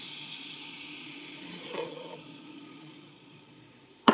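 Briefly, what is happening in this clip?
Bosch Tassimo pod coffee machine dispensing hot chocolate into a mug: a steady hiss of steam over a low pump hum.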